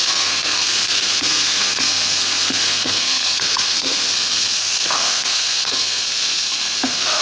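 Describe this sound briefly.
Minced garlic and chili flakes sizzling gently in oil, with the clicks and scrapes of a silicone spatula stirring in the pot.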